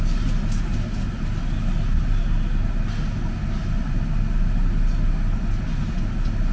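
Mitsubishi Crystal Mover light rail car running along its guideway: a steady low rumble of the rubber-tyred car and its running gear, heard from inside the car.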